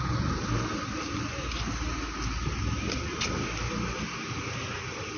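Truck engine running with a steady low rumble that fades near the end, with two sharp knocks about three seconds in.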